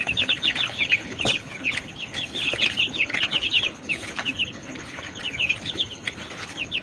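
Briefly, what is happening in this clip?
A group of young chicks peeping constantly in rapid, short, high cheeps, with scattered sharp clicks of beaks pecking grain from a plastic feeder tray.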